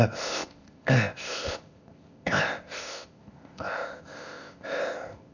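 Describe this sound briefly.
A man gasping for breath after gulping down a glass of wine: a series of about ten loud, breathy gasps and exhales, mostly in pairs.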